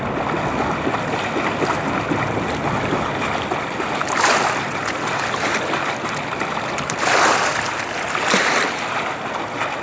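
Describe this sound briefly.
Rhine river water washing against the shore over a steady rush of water, with several louder splashing surges.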